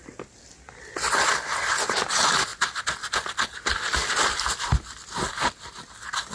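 Gloved hands scraping and clearing gritty soil and small stones from around the edges of a flat stone slab set in the ground. It is a run of irregular gritty scrapes and crunches, busiest about a third of the way in, with a single dull knock about three-quarters of the way through.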